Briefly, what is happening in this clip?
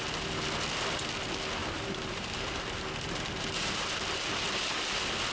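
Heavy wind-driven rain pelting the car in a severe thunderstorm's damaging winds, gusts surging and easing several times, heard from inside the parked car with the wipers running and a steady low hum underneath.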